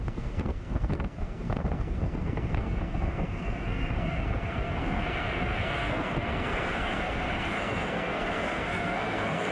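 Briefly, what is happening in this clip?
Moscow Metro train running through a tunnel, heard loud and close from the outside of a car: wheels clicking over rail joints.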